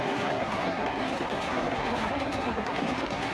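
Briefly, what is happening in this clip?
Push-pull Rajdhani Express with WAP-7 electric locomotives at both ends passing at high speed.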